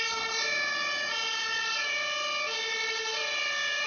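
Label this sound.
siren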